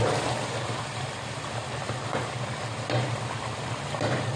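Chicken, tomatoes and oil sizzling steadily in a metal karahi as a slotted metal spatula stirs, the spatula knocking against the pan three times.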